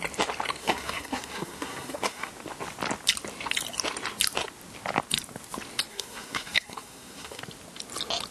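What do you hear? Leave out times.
Close-miked wet squelching and scraping of yeolmu bibimbap being mixed with a spoon in a stainless steel bowl.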